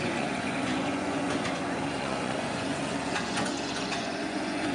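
Caterpillar CAT 320D excavator's diesel engine running steadily at working revs, with a few scattered clicks and scrapes as it digs and loads soil.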